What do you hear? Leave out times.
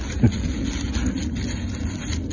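Dry fallen leaves rustling and crackling as a dog noses and paws through them after a pine cone, over a steady low rumble.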